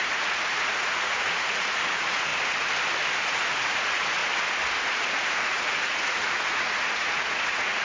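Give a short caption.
Audience applauding steadily.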